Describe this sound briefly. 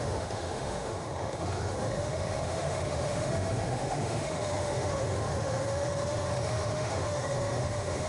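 Kyosho Blizzard SR RC snow vehicle driving, heard up close: its electric motor whines, rising and falling in pitch with the throttle, over the steady rumble of the drive and tracks.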